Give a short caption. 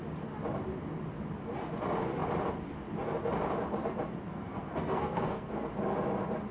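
Running noise heard from inside a former Kintetsu 16000 series electric train under way. The wheels clack over rail joints again and again above a steady rumble and hum.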